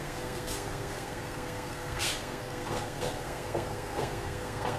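Gas stove burner hissing steadily under an aluminium pot of cooking masala, with a faint hum and about six short pops or bubbling sounds in the second half.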